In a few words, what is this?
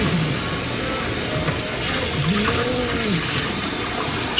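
cat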